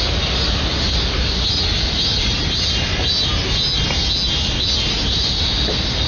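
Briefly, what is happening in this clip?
Insects chirping in a steady, rapidly pulsing high chorus over a low steady rumble.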